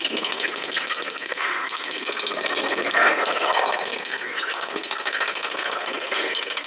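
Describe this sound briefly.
Small hammer tapping rapidly on a wood-carving chisel as it cuts a relief pattern into a wooden panel, a fast run of light taps with a few short pauses.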